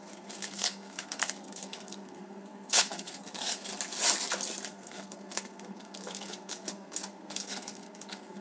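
Foil trading-card pack being torn open and crinkled by hand, in irregular crackling bursts that are loudest about three seconds and about four seconds in.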